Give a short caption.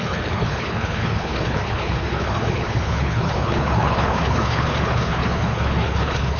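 NYC subway cars rolling slowly through a rail yard with a steady low rumble.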